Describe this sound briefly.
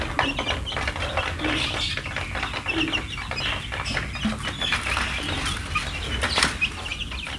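A brood of fifteen-day-old chicks peeping continuously while pecking grain from a tray feeder, with many small sharp taps mixed in among the peeps.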